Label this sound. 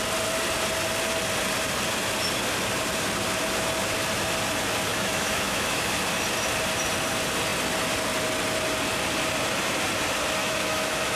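electric locomotive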